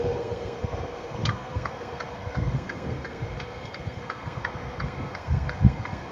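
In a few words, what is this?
ticking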